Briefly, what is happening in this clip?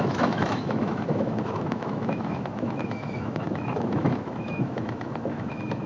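Open game-drive vehicle driving over a rough dirt track.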